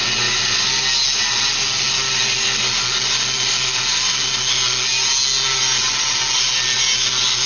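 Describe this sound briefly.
Abrasive chop saw cutting through quarter-inch steel angle iron, running steadily.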